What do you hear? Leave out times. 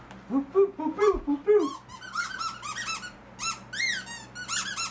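Squeaky ball toy squeaking over and over as a dog bites and chews it, in quick clusters of short squeaks that rise and fall in pitch.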